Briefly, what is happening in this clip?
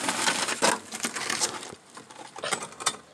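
Footsteps crunching and scraping on debris-strewn wooden attic floorboards, in several short bursts.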